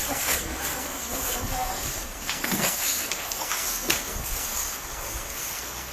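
Indistinct background voices over a low street rumble, with a few sharp knocks in the middle.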